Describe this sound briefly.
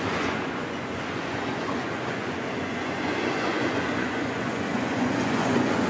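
Florida East Coast intermodal freight cars with double-stack containers rolling past close by. The steel wheels clatter over the rail, with high wheel squeal at times.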